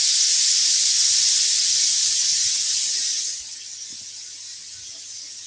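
Steady high hiss of recording background noise, dropping to a fainter hiss a little past halfway.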